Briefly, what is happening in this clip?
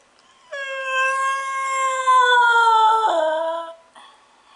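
Jack Russell terrier howling while left home alone, a sign of separation distress. Two long howls after a quiet start: the first slowly falls in pitch.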